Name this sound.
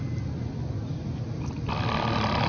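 monkey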